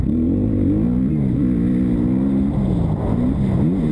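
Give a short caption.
Kawasaki KX250F dirt bike's single-cylinder four-stroke engine revving up and down while ridden hard on a motocross track.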